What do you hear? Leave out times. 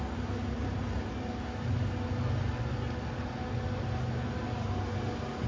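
Komatsu PC4000 shovel excavator's 16-cylinder diesel engine running under load with a steady low drone as the boom and front shovel lift.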